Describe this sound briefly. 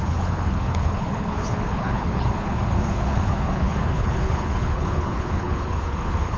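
Steady low rumble of wind on the microphone.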